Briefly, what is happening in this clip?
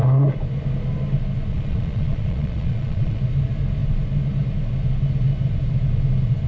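A car driving on a wet, slushy road, heard from inside the cabin: a steady low rumble of engine and tyre noise, with a few brief clicks and squeaks now and then.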